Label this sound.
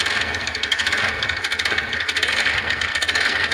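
scooter engine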